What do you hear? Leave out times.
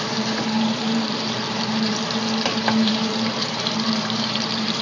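Chopped bacon frying in its rendered fat in a pan, a steady sizzle full of fine spattering crackles as the pieces are stirred and turned.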